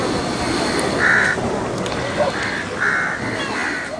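Crows cawing: about four short, harsh calls from about a second in, over a steady outdoor ambience hiss.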